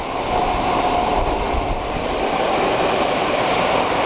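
A Boeing KC-767 tanker's twin GE CF6-80C2 turbofan engines running at taxi power as the jet taxis past. The sound is a steady rush of jet noise over a deep low rumble, with a thin steady whine on top.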